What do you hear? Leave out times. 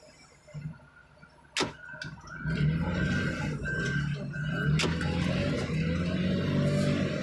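A sharp click.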